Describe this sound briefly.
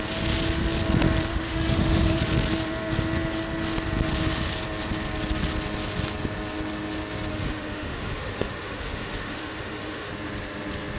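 Snowmobile engine accelerating away from low speed.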